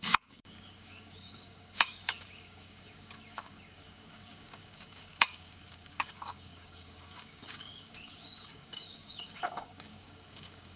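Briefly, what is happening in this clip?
Knife knocking on a wooden cutting board at irregular intervals as ginger and other ingredients are sliced. Short bird chirps come in several times in the background.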